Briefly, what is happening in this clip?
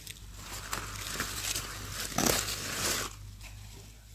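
Leafy greens being picked by hand up close: leaves rustling and crackling.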